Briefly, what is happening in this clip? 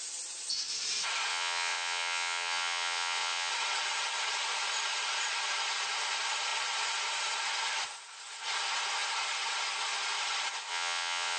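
Spray-paint booth running with a steady rushing from its exhaust fan and the hiss of an aerosol spray can.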